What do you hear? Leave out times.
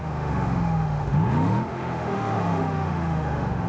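Chevrolet Camaro SS's 6.2-litre LS3 V8 revved in place through its dual exhaust, in about seven short blips, each rising sharply and falling back toward idle.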